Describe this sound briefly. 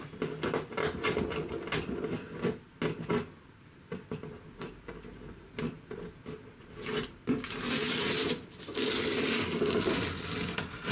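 Tape being peeled off painted paper, with the paper sheets handled and laid down on a wooden board.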